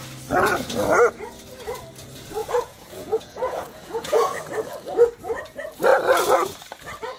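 Several dogs barking, yelping and whining in eager bursts as their feed is brought to the pen. The calls are short and repeated, busiest about half a second in and again about five and a half seconds in.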